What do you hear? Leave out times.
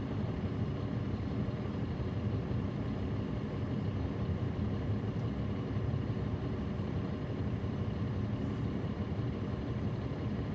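Caterpillar C13 ACERT diesel engine of a 2009 NABI 416.15 (40-SFW) city bus heard from on board, running with a steady drone.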